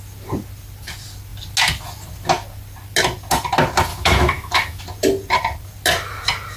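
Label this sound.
screwdriver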